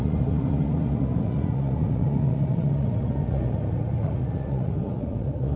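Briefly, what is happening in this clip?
ET122 diesel railcar heard from inside, running along the line with a steady rumble of engine and wheels on rail.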